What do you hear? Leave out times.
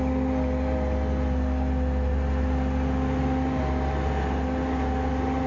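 JCB 135 skid steer loader's diesel engine heard from inside the cab.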